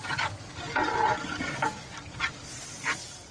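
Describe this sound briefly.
A long metal ladle stirring and scraping thick frying biryani masala in a large metal cooking pot. The ladle knocks against the pot in an irregular run of clanks, over a steady sizzle of the oil.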